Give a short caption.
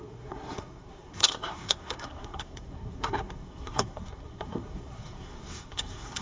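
Irregular sharp clicks and knocks of metal hardware being worked by hand: the latches on the front of a pop-up truck camper's roof being undone.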